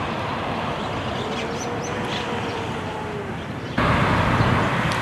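Outdoor background noise with a low rumble and scattered faint, short high ticks from a flock of Japanese grosbeaks foraging in dry leaf litter. About four seconds in, the background abruptly becomes louder.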